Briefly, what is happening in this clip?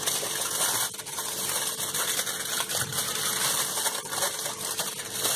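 Aluminium foil crinkling and rustling as hands roll it tightly around a soft biscuit-dough log, a dense crackle of many small clicks.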